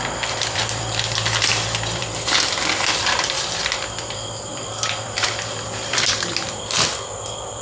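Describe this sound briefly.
Plastic bag crinkling and rustling as a spoon scoops palm sugar out of it.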